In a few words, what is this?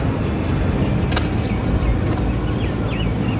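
outdoor ambience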